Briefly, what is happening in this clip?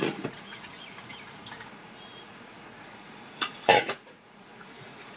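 Ground coconut paste and milk being poured from a steel vessel into a steel strainer, the liquid running through into the bowl.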